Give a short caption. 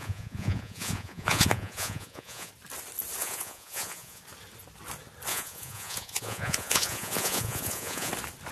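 Hurried footsteps crunching and rustling through dry fallen leaves and twigs on the forest floor, with a couple of stretches of heavy breathing.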